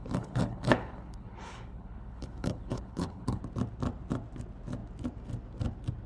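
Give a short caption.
Chef's knife slicing kernels off a fresh corn cob held on end on a cutting board.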